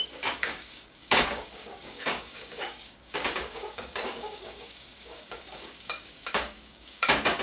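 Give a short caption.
Fried rice sizzling in a hot wok.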